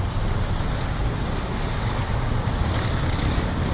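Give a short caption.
Cars and motorcycles moving slowly through shallow floodwater: a steady low engine hum mixed with water sloshing around the wheels.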